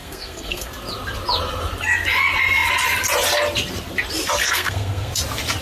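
A rooster crowing, loudest from about one and a half to three and a half seconds in, with short bird chirps before it and a few sharp knocks.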